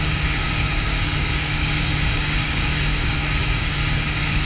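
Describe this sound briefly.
Kawasaki Ninja 650's parallel-twin engine running at a steady cruise, its pitch holding even throughout, under a steady rush of wind and road noise over the bike-mounted microphone.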